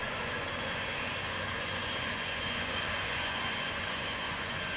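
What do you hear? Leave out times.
Boeing 777-300ER's GE90 jet engines at take-off power, heard across the airfield as a steady rushing noise with a faint high whine.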